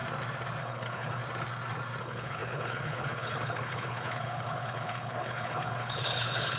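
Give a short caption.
Niche Zero conical-burr espresso grinder running, its motor humming steadily as it grinds a single dose of coffee beans.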